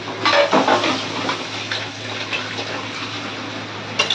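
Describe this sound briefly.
Stainless steel utensils and bowls clattering and clinking against one another as they are washed, in many irregular knocks, over the steady rush of running tap water.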